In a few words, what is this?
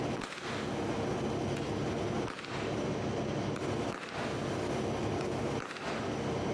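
firework cake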